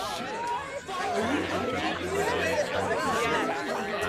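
A babble of several people's voices talking and laughing over one another, none clear enough to make out.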